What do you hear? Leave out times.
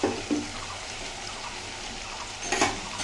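Luchi deep-frying in hot oil in a kadai: a steady sizzle.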